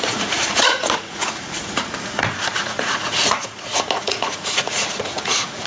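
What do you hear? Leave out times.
Unboxing handling noise: cardboard box parts and inserts rustling and knocking.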